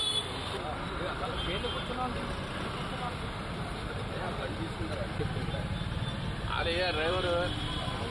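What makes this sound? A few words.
street ambience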